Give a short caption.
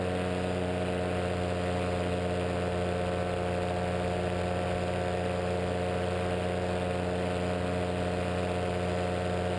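Ultralight aircraft engine running steadily in flight, a constant hum whose pitch does not change.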